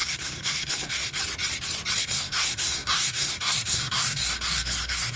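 Steel dowel-machine cutter blade rubbed back and forth on a wet whetstone in quick, even strokes, about four or five a second: the blade's edge being sharpened.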